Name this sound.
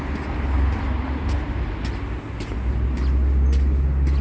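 footsteps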